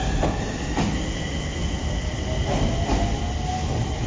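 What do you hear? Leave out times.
Enshū Railway 2000-series electric train pulling away from the platform.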